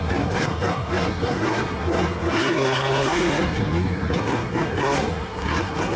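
Monster truck's supercharged V8 engine revving, the revs rising and falling.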